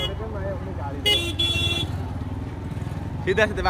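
Motorbike engine running at low revs among a street crowd, with a vehicle horn tooting twice about a second in, the second toot longer. Voices are heard near the end.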